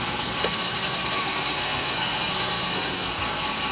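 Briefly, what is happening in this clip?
Metal lathe running steadily at about 1500 rpm, with a steady whine from the spindle drive, while a carbide insert takes a light facing cut across an aluminium piston crown.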